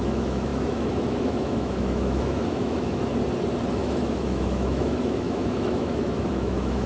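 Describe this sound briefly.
Diesel engine of a JCB backhoe loader running steadily as it works.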